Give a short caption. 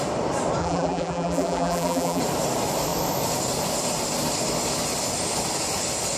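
MTR C-Train electric multiple unit running through a tunnel, heard from inside the car: a loud, steady rumble of wheels on rail.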